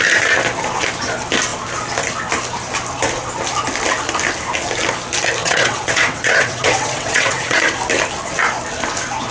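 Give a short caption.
A spoon clinking and scraping irregularly against a cut-glass mixing bowl as oats, mashed banana and peanut butter are stirred together.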